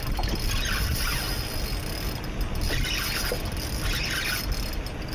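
Wind rumbling on the microphone and sea water washing along the hull of a small boat, with a few short hissing splashes.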